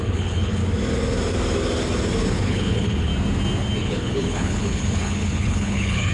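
Steady low rumble of background noise, with a short rising-and-falling pitched sound near the end.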